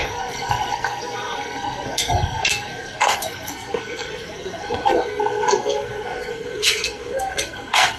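Scattered light clicks and taps of plastic jar lids, jars and a spoon on the counter as chopped nuts are spooned onto a glass of lassi, the sharpest about three and a half and seven and a half seconds in, over a faint steady hum.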